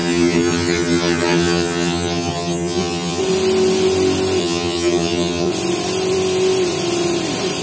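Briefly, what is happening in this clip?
Spray gun hissing steadily as epoxy primer is sprayed onto bare, sanded car-body steel.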